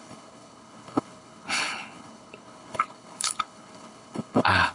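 A man's soft breath close to the microphone, then a few quick wet mouth clicks and lip smacks, and a short voiced sound from him near the end.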